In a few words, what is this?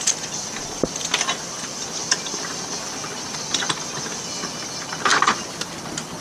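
angle grinder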